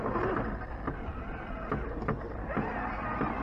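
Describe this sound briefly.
Axial SCX10.2 '69 Blazer RC rock crawler climbing a steep rock chute, its electric motor and geared drivetrain whirring steadily, with a dozen or so irregular sharp clicks and ticks.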